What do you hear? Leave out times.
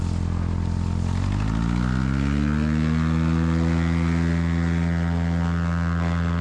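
Floatplane's engine and propeller running steadily.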